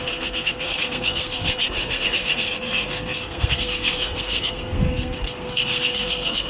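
Wire whisk scraping round inside a fine stainless-steel mesh sieve, pushing cocoa powder through in quick, even strokes, with a short break about five seconds in.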